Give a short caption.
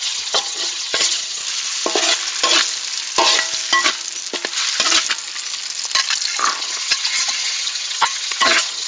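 Vegetables stir-frying in oil in a steel wok: a steady sizzle, with a metal spatula scraping and clanking against the wok, which rings at each strike, through the first two-thirds.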